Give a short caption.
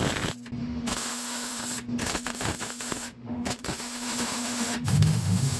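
Small 110-volt welder's arc crackling and hissing in several short runs with brief pauses between them, over a steady low hum, as a new flex pipe is welded into a car's exhaust pipe to seal a leak.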